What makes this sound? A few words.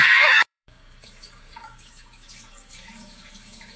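laughter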